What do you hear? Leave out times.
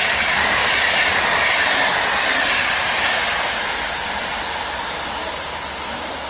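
Berlin–Warsaw Express passenger train, hauled by an EU44 Husarz electric locomotive, passing at speed.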